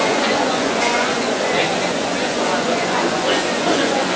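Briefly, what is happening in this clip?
Crowd babble: many people talking at once in the stands, a steady blur of voices echoing in a large indoor pool hall.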